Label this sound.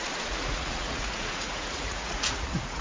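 river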